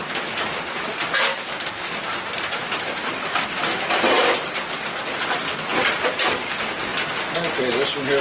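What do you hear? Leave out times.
A handheld power tool whirring with a high whine in two longer bursts and a few short ones, as it runs off the nuts holding an old push mower's engine to its tin deck.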